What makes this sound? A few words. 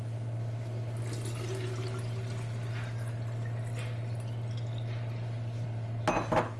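pouring water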